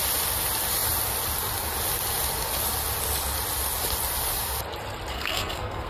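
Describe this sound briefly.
Chopped mushrooms and onion sizzling in a non-stick pot as they fry and are stirred with a spatula, a steady sizzle.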